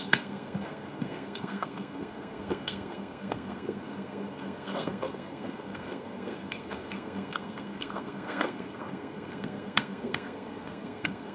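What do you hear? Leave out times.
Close-up hand-eating sounds: scattered small wet clicks and smacks of chewing, along with fingers scraping rice off a plate, over a faint steady hum.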